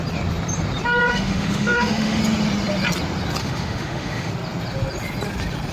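A vehicle horn beeps twice, short beeps less than a second apart, over the low steady hum of a car engine idling.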